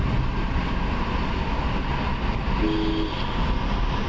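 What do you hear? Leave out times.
Steady road and tyre noise of a car driving through a road tunnel.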